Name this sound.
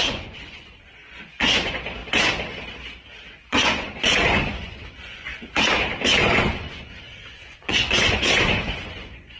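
punching device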